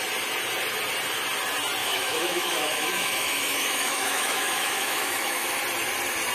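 Handheld electric hair dryer running steadily, a constant blowing rush of air.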